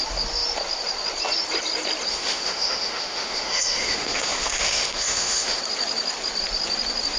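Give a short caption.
An insect, such as a cricket, trilling steadily with a high, fast-pulsed note, with a few brief rustles of leaves being handled.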